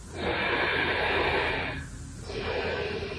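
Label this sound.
breathing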